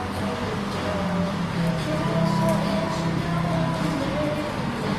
Stepney Bank, Newcastle upon Tyne, UK - Stepney Bank
Walking Festival of Sound
13 October 2019
Sounds of Bar and traffic